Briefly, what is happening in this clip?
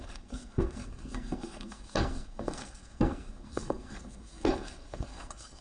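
Stainless steel water bottle rolled back and forth over tortilla dough on a board.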